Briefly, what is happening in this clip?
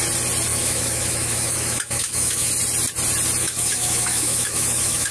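Metal spatula scraping and knocking against a large iron wok as noodles are stir-fried, in short irregular strikes, over a steady loud low roar and hiss.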